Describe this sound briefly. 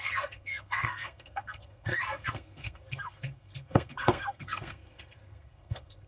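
Broody Serama bantam hens clucking softly in short, scattered calls, with a few sharp taps among them.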